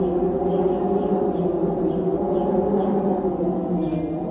Haunting Arizona Wind 2021
A haunting wind in southern Arizona with windchimes. Recorded at an alpaca farm.
haunting, wind, wind-chimes, field-recording, desert